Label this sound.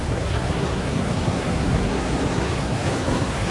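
static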